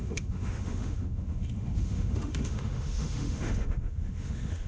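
Wind buffeting the microphone on a small open boat: a steady low rumble, with a few sharp clicks and knocks of handling.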